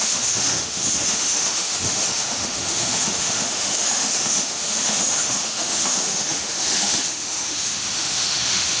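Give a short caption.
Passenger train approaching and passing close by: a steady low locomotive drone grows louder.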